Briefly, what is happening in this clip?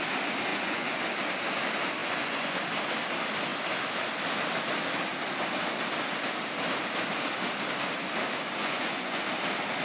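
Flood-swollen, muddy river water pouring over a low weir and churning below it in a loud, steady rush. This is the high flow after heavy rain.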